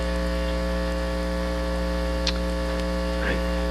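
Steady electrical mains hum with a buzz of many overtones, level and unchanging throughout.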